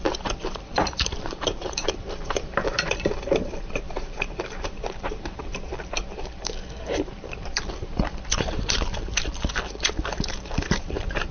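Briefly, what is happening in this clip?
A person chewing and crunching food close to the microphone, with many short irregular mouth clicks throughout.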